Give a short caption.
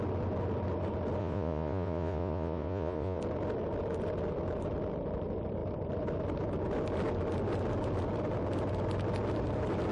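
Motorcycle engine running at a steady riding pace, loud, mixed with heavy wind rumble on the microphone of the moving vehicle it is recorded from.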